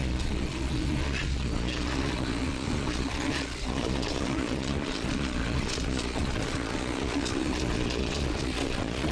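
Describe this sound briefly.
Mountain bike riding fast downhill on a dirt trail, filmed from the bike: wind rushing over the camera microphone and the tyres and frame rattling over the ground.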